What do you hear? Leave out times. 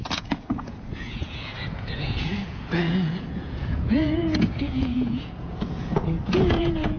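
Rear swing doors of a semi-trailer being closed and latched: a string of sharp metal clanks and knocks from the doors, their hold-back hooks and lock bars, with a few drawn-out pitched sounds in between.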